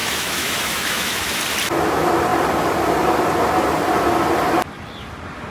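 Water splashing steadily down a tiered courtyard fountain. About one and a half seconds in it cuts to a louder steady noise with a hum, which drops off abruptly to quieter outdoor ambience near the end.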